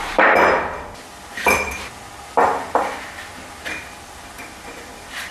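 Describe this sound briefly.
Steel strip pieces and a steel bench vise being handled: a string of separate metal clanks and clinks, about eight in all.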